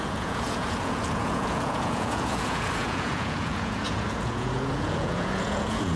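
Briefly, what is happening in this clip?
VW Golf's engine revving, rising in pitch as the car comes past close, its tyres hissing on the wet tarmac.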